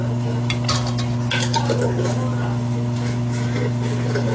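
A kitchen utensil clinking against cookware a few times, the sharpest clink about a second in, over a steady low hum.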